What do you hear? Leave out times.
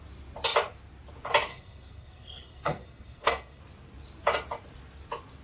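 Irregular sharp clicks and clinks, about eight of them, of a hand tool and parts knocking together while a STIHL SR 450 backpack sprayer's engine is taken apart.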